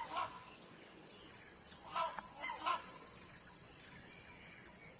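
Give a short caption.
Forest ambience: a steady high-pitched insect drone.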